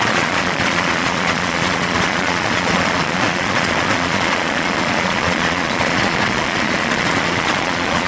ERM fieldwork -mine water basin
water basin pumped from an oil shale mine 70+ meters below